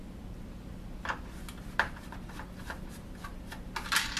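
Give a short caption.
Scattered small clicks and short scratchy rattles of hand work on a plastic dryer control panel, with its fixing screws being taken out with a screwdriver.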